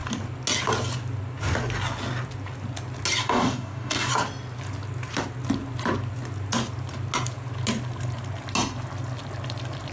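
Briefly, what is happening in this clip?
A metal ladle stirring chunks of chicken curry in a large metal pot, knocking and scraping against the pot's sides in irregular clanks, over a steady low hum.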